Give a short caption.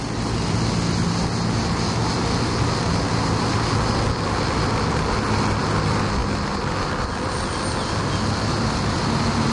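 Steady hum of road traffic.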